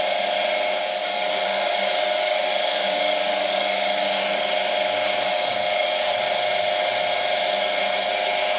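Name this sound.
milling machine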